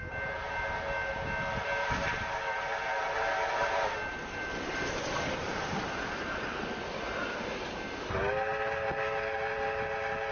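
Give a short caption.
Steam locomotives running at speed with a steady rush of exhaust and rail noise and long whistle blasts of several tones at once.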